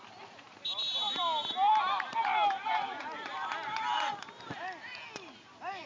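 A referee's whistle blows once, short and shrill, about half a second in. Then a crowd of voices shouts and cheers, loudest for the next couple of seconds, with a few sharp knocks.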